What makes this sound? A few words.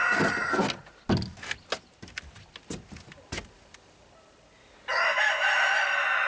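rooster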